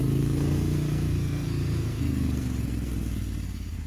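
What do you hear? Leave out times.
John Deere XUV 625i Gator engine revved by hand at the throttle body.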